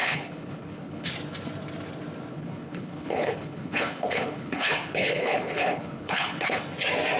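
A spoon scraping and knocking against a mixing bowl as soft oatmeal-banana cookie dough is scooped out. There are a few scattered strokes at first, then a busier run of scrapes and taps from about three seconds in.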